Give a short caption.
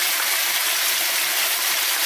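Beef and pineapple sizzling steadily in a stainless-steel wok, with a metal spatula stirring and scraping the pan.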